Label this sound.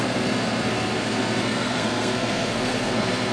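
sprayer engine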